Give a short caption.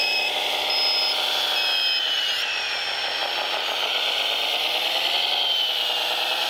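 Engine sound of a radio-controlled Hitachi ZW370 wheel loader model, rising and falling in three long swells as it digs, lifts and tips its bucket.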